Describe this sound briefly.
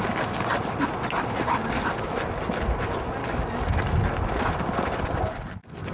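Sheep moving about a pen ahead of a herding dog: irregular hoof taps and scuffles on the ground.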